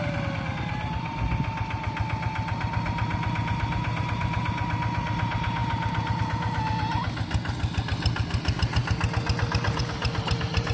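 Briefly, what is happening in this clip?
Single-cylinder diesel engines of two-wheel hand tractors running under load while working mud, a fast steady chugging.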